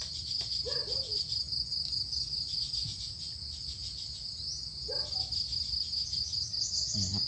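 Crickets chirring steadily in a continuous high-pitched trill, with a few brief faint sounds over it.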